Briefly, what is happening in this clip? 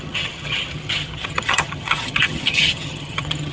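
Scattered light clicks and small rattles of a screwdriver and hands working screws out of a plastic steering-column cover.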